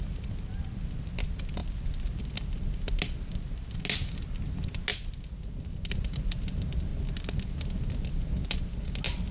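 Wood campfire burning in a steel fire ring, crackling steadily with scattered sharp pops over a low steady rumble. The loudest pop comes about four seconds in, with a few others spread through.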